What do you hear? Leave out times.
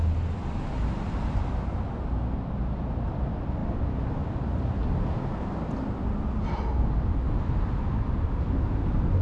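City street traffic.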